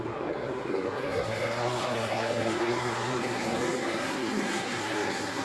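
MotoGP racing motorcycles running at speed, more than one at once, their high-revving engine notes rising and falling over one another.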